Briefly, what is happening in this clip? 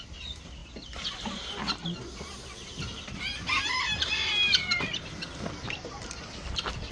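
Chickens clucking around the yard.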